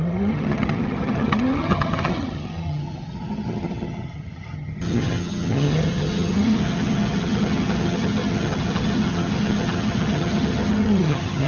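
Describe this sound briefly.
Twin-turbo Toyota MR2 drag car's engine revving hard again and again.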